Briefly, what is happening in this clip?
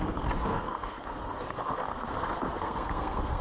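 Mountain bike descending a rocky dirt trail: tyres rolling and crunching over loose stones, with constant small rattles from the chain and frame. Wind rumbles on the microphone underneath.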